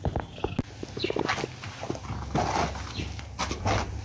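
Dry split sticks and palm-frond strips being laid and pushed onto a small smoking wood fire: a few sharp wooden knocks in the first second, then bouts of dry rustling and crackle.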